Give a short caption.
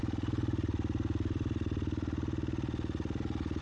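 Enduro dirt bike engine running at a steady, even pitch while riding along a trail.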